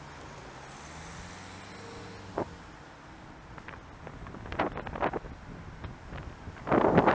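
Road traffic, with a car engine running nearby, then wind buffeting the camera microphone in gusts that get louder, the loudest about a second before the end. A single sharp click about two and a half seconds in.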